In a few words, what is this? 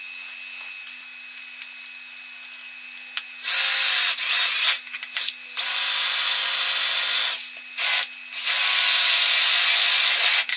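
power drill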